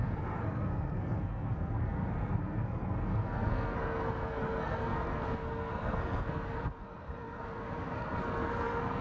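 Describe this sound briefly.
Steady road and tyre noise of a car driving on a wet road, heard from inside the car.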